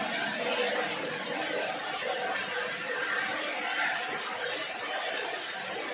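Two robotic MIG welding torches arc-welding a steel frame, giving a steady hiss at an even level.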